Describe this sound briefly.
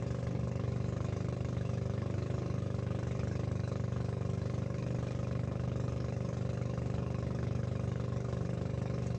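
Motorized outrigger boat's engine running at a steady speed under way, with water rushing and splashing along the hull.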